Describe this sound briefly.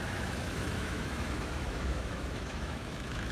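Road traffic driving past: cars, minibuses and heavy trucks with engines running and tyres on the road, under a steady low rumble that swells several times as vehicles go by.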